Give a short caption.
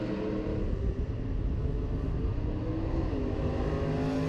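Cars accelerating flat out down a drag straight, with loud engines.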